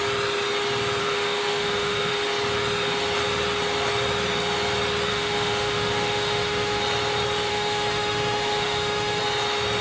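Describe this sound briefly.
Electric hand mixer running at a steady speed, its beaters whirring through a batter of beaten eggs and sugar.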